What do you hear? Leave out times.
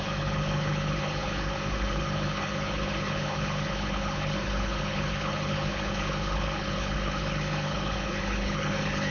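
Hoover front-loading washing machine in a suds lock, where too much foam has interrupted the spin.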